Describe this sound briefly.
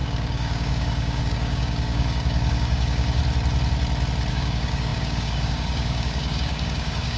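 Daimler-Benz DB 605 inverted V12 engine of a Messerschmitt Bf 109G-2, heard from the cockpit in flight during aerobatics. It runs at a steady 2300 rpm, and its tone holds even as the airspeed rises and falls, because the automatic propeller control keeps the revs constant.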